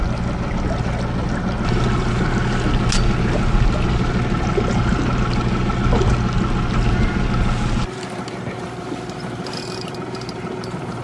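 Boat engine running steadily with a low hum, water moving against the hull, and a single sharp click about two and a half seconds in. About seven and a half seconds in it gives way abruptly to quieter water lapping.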